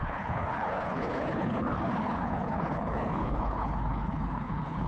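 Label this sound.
car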